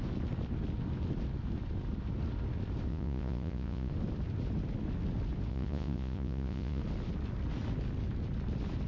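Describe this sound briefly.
Loud, steady wind buffeting the microphone: a dense low rumble with no break.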